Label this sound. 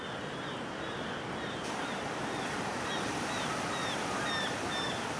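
ocean waves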